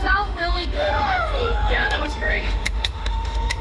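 People's voices, too unclear to make out words, over a steady low rumble, with a few sharp clicks near the end.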